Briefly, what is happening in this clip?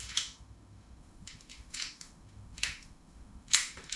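Hand crimping tool clicking and crunching as it squeezes small 2.8 mm crimp terminals onto thin wire ends, about a dozen irregular sharp clicks.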